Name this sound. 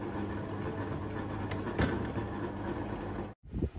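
inverter transformer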